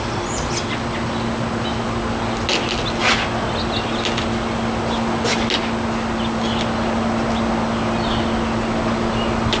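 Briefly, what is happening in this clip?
Windshield removal with a cold knife (pull knife).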